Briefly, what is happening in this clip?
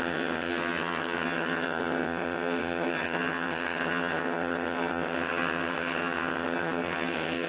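Freight train cars rolling past at close range: a steady rumble of steel wheels on rail.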